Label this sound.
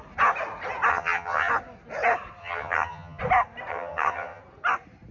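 dog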